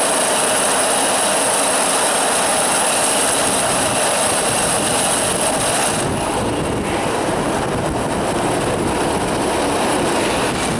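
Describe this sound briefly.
Roller coaster chain lift clattering steadily as the Mack mine train is hauled up the lift hill.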